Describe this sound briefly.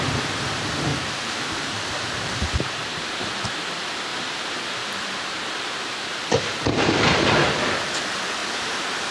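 Aerial firework shells bursting.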